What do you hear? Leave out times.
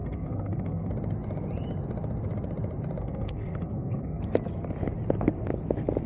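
Jet airliner's engines giving a steady low rumble as it passes low overhead on approach to land.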